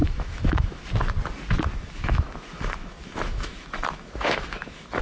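Footsteps on a dirt woodland path, a steady walking pace of about two steps a second.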